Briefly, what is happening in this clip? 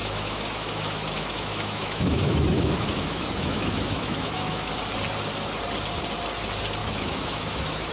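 Steady heavy rain.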